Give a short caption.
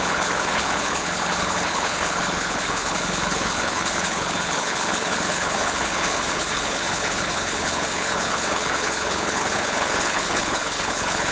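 Engine-driven portable bandsaw mill running steadily while its head is pushed along a log, the blade sawing through the timber.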